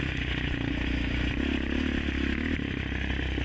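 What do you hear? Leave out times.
Yamaha Raptor 700 ATV's single-cylinder four-stroke engine through an aftermarket Alba Racing full exhaust, revving up and down on a trail ride, with a few sharp knocks and scrapes from the machine over the ground.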